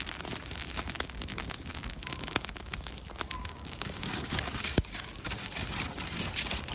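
Lump charcoal and kindling wood burning in a kettle grill, crackling with many small, sharp pops and snaps.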